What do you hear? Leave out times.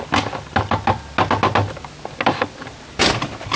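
Irregular clicks and taps of handling noise, a dozen or more short sharp ticks with uneven gaps, some in quick clusters.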